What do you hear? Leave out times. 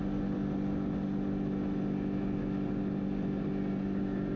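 Outboard motor on a Crestliner 1650 Fish Hawk aluminium fishing boat running at a steady speed, its drone holding one pitch throughout.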